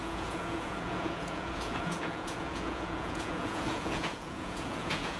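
Hawker Siddeley H5 subway car running between stations, heard from onboard: a steady rumble with a faint hum and scattered short clicks from the wheels on the track.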